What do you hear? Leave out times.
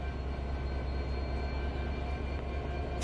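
Diesel locomotive engine running with a steady deep rumble and a faint steady whine over it.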